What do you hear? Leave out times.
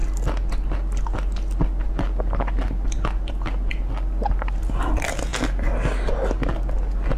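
Close-miked biting and crunching of hard frozen ice treats: many sharp, crisp cracks in quick succession, in heavier clusters now and then. A steady low hum runs underneath.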